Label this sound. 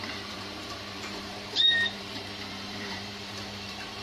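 canary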